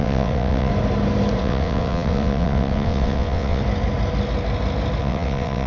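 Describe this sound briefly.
Two Union Pacific diesel locomotives and a short string of tank cars passing by.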